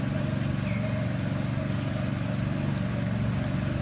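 An engine running steadily at an even idle, a low drone with a rapid pulse. A faint short chirp about a second in.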